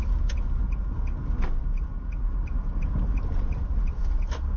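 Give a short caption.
Car driving on the open road: a steady low rumble of tyres and engine.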